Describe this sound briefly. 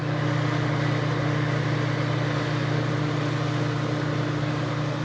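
Lincoln conveyor pizza oven running, its blower fan and motors giving a steady hum.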